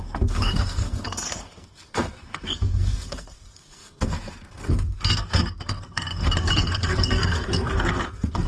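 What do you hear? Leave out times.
Glass beer bottles and aluminium cans clinking and clattering, handled one after another as they are picked out of a plastic wheelie bin and dropped among other bottles. Irregular dull knocks of handling against the bin come in between.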